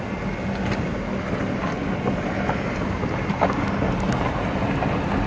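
Car driving slowly on a gravel dirt road, heard from inside the cabin: steady engine and tyre noise, with a few faint ticks.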